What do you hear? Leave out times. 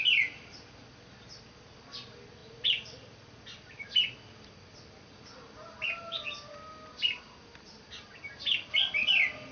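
Red-whiskered bulbuls singing.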